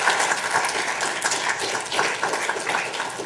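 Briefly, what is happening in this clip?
An audience applauding.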